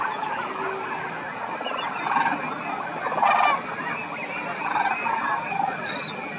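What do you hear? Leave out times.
A flock of sandhill cranes calling: a steady chorus of many birds.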